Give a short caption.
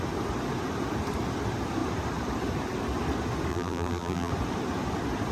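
Rain-swollen forest stream rushing over rocks and a small cascade: a steady, unbroken rush of water.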